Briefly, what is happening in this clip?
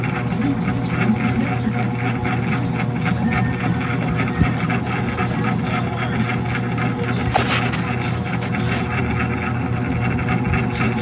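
A steady mechanical hum.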